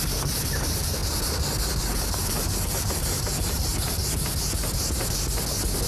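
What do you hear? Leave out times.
1500-grit sandpaper on a soft foam palm block wet-sanding a car's painted hood by hand, straight back-and-forth strokes with light pressure: a steady high-pitched hiss with a faint stroke-by-stroke rhythm.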